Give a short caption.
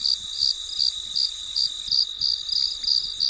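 Summer outdoor ambience.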